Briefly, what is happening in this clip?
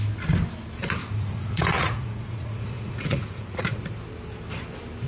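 Steel diesel injection pump parts (plunger elements, springs and tappets) clinking and knocking against each other as they are handled and set down in a parts tray: a few separate clicks.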